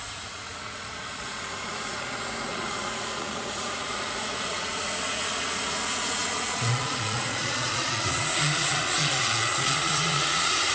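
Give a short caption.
Gas-turbine engine and rotor of a large-scale RC model Aérospatiale SA-315B Lama helicopter in flight.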